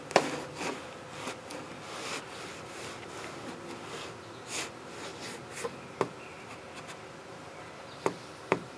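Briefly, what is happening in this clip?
Sneaker footsteps and taps on a wooden porch deck: scattered soft scuffs and single sharp taps.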